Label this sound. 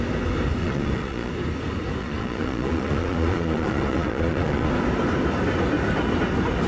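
freight train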